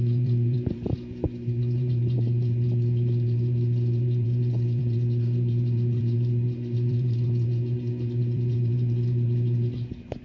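Aquarium water-circulating pump giving a steady low hum with a faint higher tone above it, briefly broken about a second in and cutting out shortly before the end.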